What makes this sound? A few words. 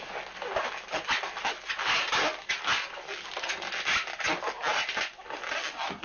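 balloons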